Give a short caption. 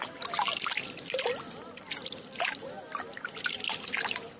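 Water trickling and dripping in irregular small splashes.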